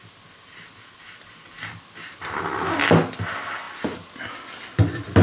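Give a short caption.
Cucumbers and a large knife knocking against a plastic cutting board as they are handled: scattered thunks and taps.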